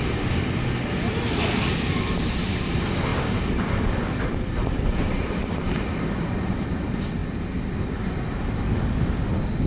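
Container wagons of an intermodal freight train rolling past close by, with a steady rumble and rattle of wheels on rail. A burst of high hiss about one and a half seconds in lasts some two seconds.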